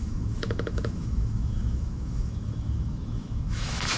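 Low steady room rumble, broken about half a second in by a quick run of about five short, high beeps.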